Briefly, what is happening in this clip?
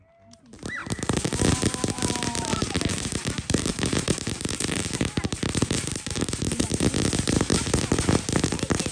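Consumer ground fountain fireworks spraying sparks with a dense, continuous crackle.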